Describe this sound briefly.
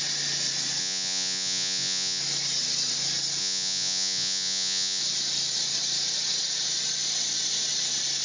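Multiquip SP2 20 hp self-propelled walk-behind concrete saw running steadily while its 356 mm diamond blade wet-cuts a 60 mm deep joint in two-day-old green concrete. A loud, steady, high-pitched hiss of the blade in the concrete rides over a low, even engine tone.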